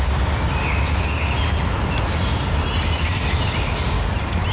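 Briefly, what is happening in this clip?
Songbirds singing in phrases of quick, repeated high notes over a steady low rumble of traffic.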